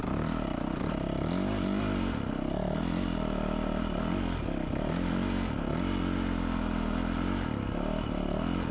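A 2019 Yamaha YZ450FX's 450 cc single-cylinder four-stroke engine running under load as the dirt bike picks up speed, its pitch rising and falling repeatedly with throttle and gear changes.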